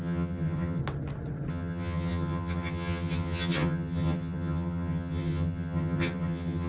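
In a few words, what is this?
tweezers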